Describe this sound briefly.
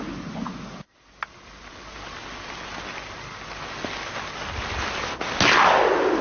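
Shotgun shots, each ending in a long echoing tail.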